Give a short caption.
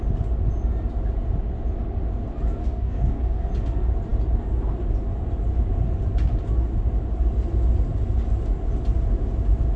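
Passenger train heard from inside a coach: a steady low rumble of wheels on rail under a constant hum, with a few scattered clicks and knocks.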